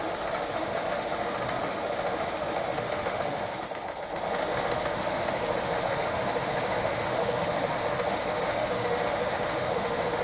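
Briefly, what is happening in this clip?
Straight-stitch sewing machine running steadily, sewing through a zigzag attachment foot.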